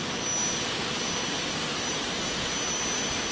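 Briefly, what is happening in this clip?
Handmade kerosene-burning turbojet running on a test stand: a loud, steady roar with a high turbine whine.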